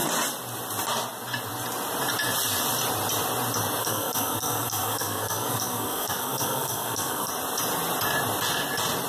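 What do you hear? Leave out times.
Hammer striking a thin steel rod clamped in a bench vise to bend it into a mirror stem: scattered sharp taps.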